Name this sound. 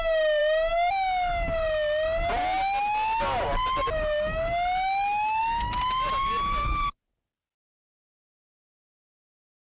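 police siren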